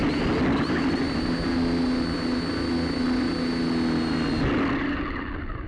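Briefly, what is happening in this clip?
Syma X5C quadcopter's four small motors and propellers whining in flight.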